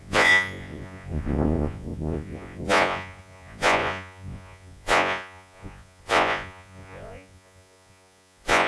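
Six handgun shots, unevenly spaced about one to two and a half seconds apart, the first with a brief metallic ring.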